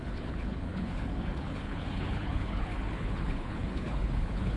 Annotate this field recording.
On a busy junction, with two nicely out of sync ticker signals to help the visually impaired know when to cross, one on the left one on the right. cars and trams passing. Soundman binaural mics / Tascam DR40.